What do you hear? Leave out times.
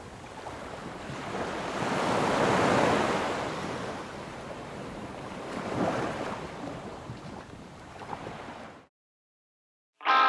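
Surf on a sandy beach: waves washing in and falling back in slow surges, four or so.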